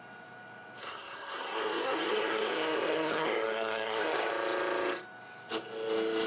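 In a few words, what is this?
wood lathe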